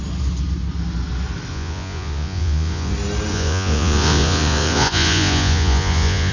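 Car engines rumbling low and steadily as cars cruise along the street. About four seconds in, one car passes close, its engine note rising and then falling as it goes by. There is a short sharp click near its loudest point.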